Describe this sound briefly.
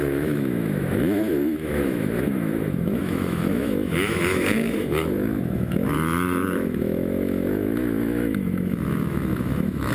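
Motocross dirt bike engine heard up close from the rider's helmet, revving up and dropping back over and over as the rider accelerates, shifts and backs off through the turns and straights of the track.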